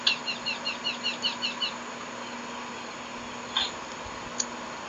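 A small animal chirping: a quick run of about ten short, high chirps over the first two seconds, each a brief falling note. A faint steady hum sits underneath.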